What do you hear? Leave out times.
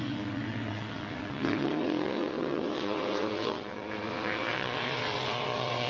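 Single-cylinder 500 cc methanol speedway motorcycle engine running on the throttle.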